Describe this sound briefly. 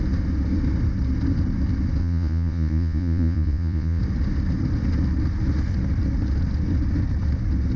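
Honda CB500X's 471 cc parallel-twin engine running steadily at a highway cruise of about 100 km/h, under a heavy, unbroken wind rush over the microphone.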